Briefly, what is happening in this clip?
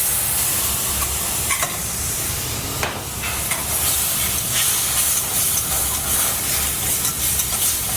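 A wire whisk scraping and stirring mashed aubergine into a sizzling butter-flour roux in a stainless steel saucepan, in rapid strokes, over a steady low hum.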